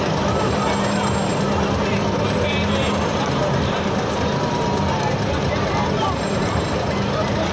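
Truck engine running low and steady as a flatbed float carrying people rolls slowly past, under the chatter of a street crowd.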